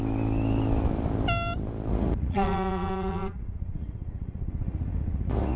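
Motorcycle engine running steadily while riding, with a short high horn toot about a second in, then a lower air horn blast lasting about a second near the middle.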